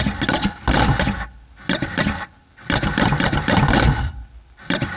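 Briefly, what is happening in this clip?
Robotic wooden box drums of the Modular Rhythm Machine, their sticks driven by small motors, knocking out rhythmic patterns.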